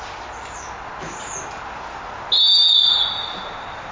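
Referee's whistle blown once for kick-off: one long, shrill blast starting about two and a half seconds in and lasting just over a second.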